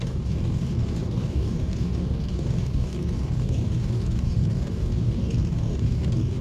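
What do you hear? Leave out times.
Steady low rumble of a vehicle driving on a wet road, heard from inside the cabin, with rain falling on the vehicle.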